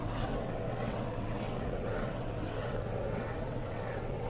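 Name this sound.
butane torch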